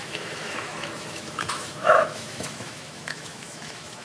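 Sandwiches being bitten and chewed: soft mouth and bread sounds, with one short louder mouth sound about two seconds in.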